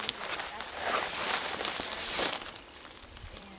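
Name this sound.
footsteps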